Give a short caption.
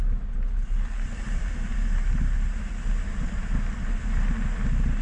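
Wind buffeting the microphone of a camera carried down a mountain bike trail, a steady low rumble.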